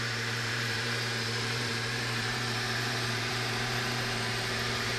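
Citizen M16 CNC Swiss-type lathe running at close range, its gang-tool slide and live tools working: a steady hum with a few fixed tones over an even hiss. The ball-screw drives are very quiet, which the inspector takes as a sign they are in excellent condition.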